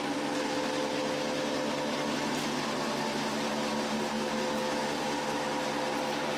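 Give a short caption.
A steady machine hum with several held tones over an even hiss, unchanging throughout.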